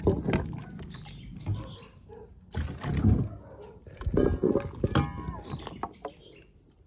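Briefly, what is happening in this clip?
Water splashing and pouring.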